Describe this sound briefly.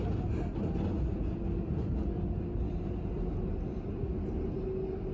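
R142A subway train running through a tunnel, heard from inside the front car: a steady rumble with a motor whine that climbs slowly in pitch.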